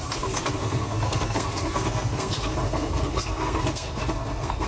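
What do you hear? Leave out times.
Water running from a kitchen tap into a stainless steel sink: a steady splashing hiss with scattered small clicks, over a steady low hum.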